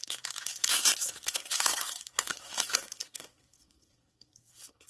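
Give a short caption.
A foil Pokémon TCG booster pack wrapper being torn open and crinkled in the hands.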